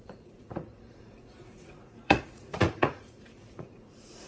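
Wooden rolling pin working dough on a bamboo cutting board, with a few light clicks and then three sharp wooden knocks in quick succession a little over two seconds in, as the pin and board bump together.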